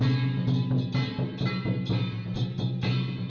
Pilgrimage group, In the temple